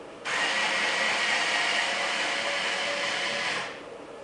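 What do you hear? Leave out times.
Power drill driving the mounting screw of a garage-door wall control: a click.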